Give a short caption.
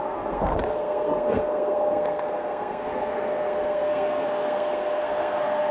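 KTM 690 Enduro's single-cylinder engine idling steadily, with a constant whine over its running sound.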